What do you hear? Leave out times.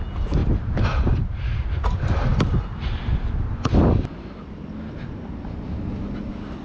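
Gusty wind rumbling on a head-mounted action camera's microphone, with irregular sharp knocks of a basketball bouncing on an outdoor hard court.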